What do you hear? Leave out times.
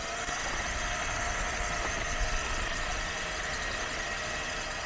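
Steel helical reduction gears (7:1) of a custom electric mountainboard whining as it rides.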